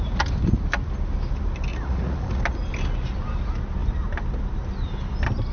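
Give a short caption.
Steady low rumble of the lifted 1992 Jeep Wrangler Renegade's engine and road noise heard inside the cab, with scattered sharp clicks and rattles.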